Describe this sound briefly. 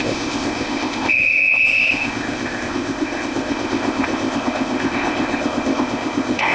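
A standing 719-series electric train humming at the platform, a steady low hum with a fast even pulse.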